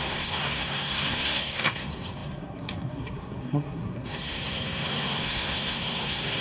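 Compressed air hissing steadily as it is fed under pressure into an oil-filled cylinder; the hiss fades out about one and a half seconds in and cuts back in suddenly about four seconds in, with a faint click or two.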